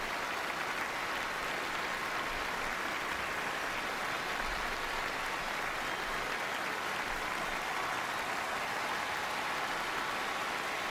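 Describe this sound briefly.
Large audience applauding steadily, a dense, even clapping that holds without a break.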